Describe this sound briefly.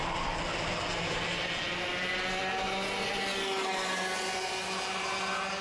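Small two-stroke racing kart engines revving up and down as a pack of mini and micro karts laps the track, with pitch rising on the straights and dropping into the corners.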